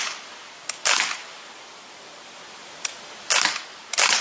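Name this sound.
BB gun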